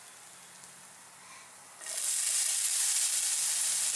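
Onions and green chillies frying in oil in a nonstick pan with a faint sizzle, then about halfway through a sudden, much louder steady sizzle as chopped tomatoes go into the hot oil.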